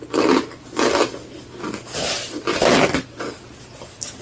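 Crunchy chewing of a sea salt pita chip, one crunch roughly every half second. A little past two seconds in, paper napkins rustle louder.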